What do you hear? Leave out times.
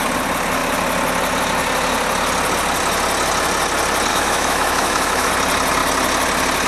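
Volvo A30F articulated dump truck's diesel engine idling steadily.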